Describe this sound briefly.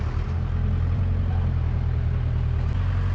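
Case 580K backhoe loader's four-cylinder diesel engine running steadily under load as the machine grades dirt with its front bucket.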